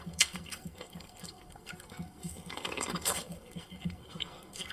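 Close-up mouth sounds of chewing a bite of sauce-coated corn on the cob: irregular wet smacks and clicks of lips and food, with a few sharper smacks about half a second in and around three seconds.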